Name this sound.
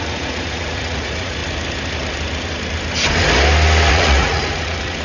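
car engine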